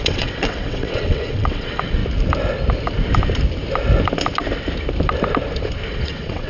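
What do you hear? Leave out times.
Mountain bike riding fast down a dirt forest trail: a low rumble of tyres and air over the handlebar-mounted camera, with dense clattering rattles as the bike and camera shake over bumps.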